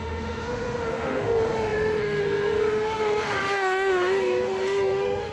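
Several 600cc mini sprint engines running at high revs. Their pitches waver and rise and fall against each other, and the sound is loudest about three and a half to four and a half seconds in.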